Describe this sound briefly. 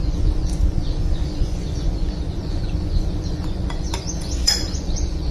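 Tamarind and tomato pulp being squeezed by hand through a steel mesh strainer, wet squishing against the mesh, with birds chirping in the background throughout.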